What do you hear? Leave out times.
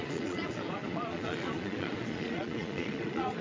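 Steady cabin noise inside a Boeing 737-800 in flight: the rumble and rush of its CFM56 engines and the airflow over the fuselage, with a steady droning tone running through it.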